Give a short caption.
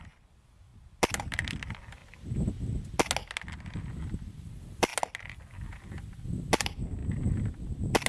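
KSC USP .45 gas blowback airsoft pistol firing single shots, each a sharp crack as the gas vents and the slide cycles.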